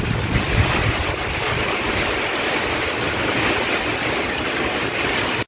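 Steady rain falling, an even hiss heard from under a shelter roof, cutting off suddenly near the end.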